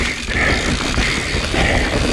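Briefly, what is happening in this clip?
Mountain bike being ridden over rough dirt singletrack: tyres rolling over dirt and rocks while the bike rattles, with frequent uneven knocks and clicks.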